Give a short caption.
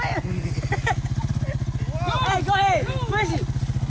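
ATV engine idling steadily with an even, low pulsing beat, with voices talking over it.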